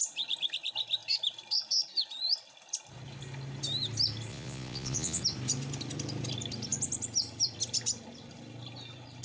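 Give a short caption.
Several kolibri ninja sunbirds singing together: a dense stream of overlapping high-pitched chirps, twitters and quick trills.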